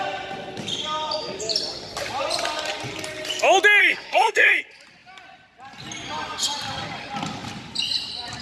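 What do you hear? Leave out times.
Youth basketball game in an echoing gym: a ball bouncing on the hardwood court and sneakers squeaking in short sharp chirps, over the voices of players and spectators.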